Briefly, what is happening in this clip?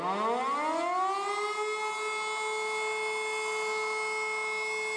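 Rooftop electromechanical siren with a mushroom-shaped hood, sounding for a siren test.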